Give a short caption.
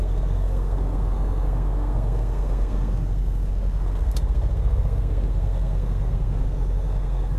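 Semi truck's diesel engine running steadily as the rig pulls away and gets under way onto the highway, heard from inside the cab as a steady low drone.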